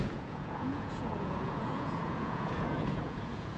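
Steady road and wind noise of a moving motorhome heard through an open side window, with a brief low thump about a third of half a second in.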